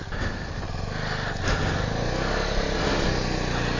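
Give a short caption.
Single-cylinder motorcycle engine running at fairly steady revs, its pitch wavering slightly.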